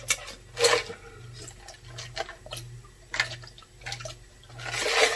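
A person gulping and swallowing a drink from a glass mug: a series of soft, separate gulps, faint, over a low hum.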